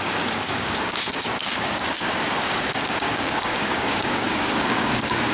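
Crackling rustle of a shiba inu's fur brushing close against the microphone, in a cluster of sharp crackles about half a second in, then scattered clicks.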